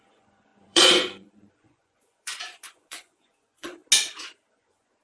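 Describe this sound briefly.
A metal spoon scraping and clattering against a cooking pot while stirring.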